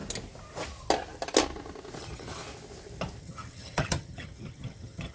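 A coolant hose and its plastic clip-on connector being worked by hand onto a car radiator: a string of sharp clicks and light knocks at irregular intervals.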